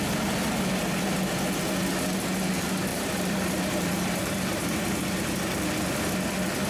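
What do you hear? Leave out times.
434 cubic-inch small-block Chevy V8 with a Comp Cams hydraulic roller cam and a Quick Fuel Q-850 carburetor, running on an engine dyno at a steady idle, with no revving.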